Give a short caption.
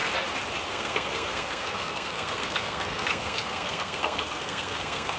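Hail and heavy rain pelting corrugated translucent roof panels overhead: a dense, steady patter with frequent sharper strikes from individual hailstones.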